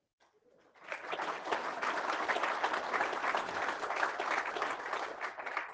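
Audience applauding, building up about a second in and tailing off near the end.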